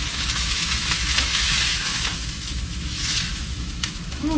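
Hot oil sizzling steadily in a frying pan as a sesame-crusted piece of African pompano sears, the sesame seeds browning; the sizzle swells briefly about three seconds in.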